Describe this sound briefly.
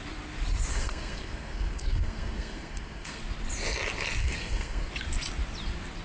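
Small birds calling with repeated short, falling chirps, over close clicks and crackles of a cooked crab being pulled apart and eaten by hand.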